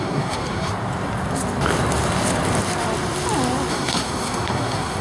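Havanese puppies playing, with faint low play-growls and a few small sliding squeaks over a quiet outdoor background. Two sharp clicks come a little after four seconds.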